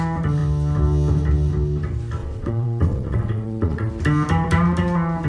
haus waldfrieden, alf - Alf, private concert, Haus Waldfrieden
excerpt from private concert at a vineyard above the river moselle, part of the concert series "bitte nicht fuettern" (i. e. do not feed) in private spaces. playing: dirk raulf, sax - hartmut kracht, bass - frank köllges, drums. recorded may 27, 2007.